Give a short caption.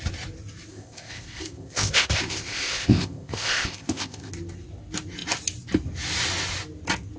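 Hands working a foam pool noodle with a tape measure and marker pen: irregular rubbing and scratching on the foam, coming and going in short bursts.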